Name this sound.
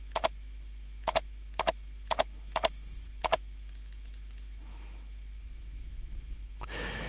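computer mouse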